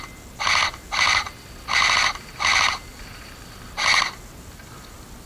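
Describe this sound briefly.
JG G3 airsoft electric gun firing six short full-auto bursts.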